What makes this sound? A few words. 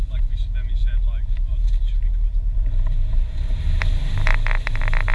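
4WD engine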